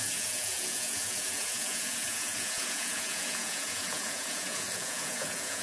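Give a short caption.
Kitchen tap running full into a stainless steel bowl in a steel sink, filling it with water.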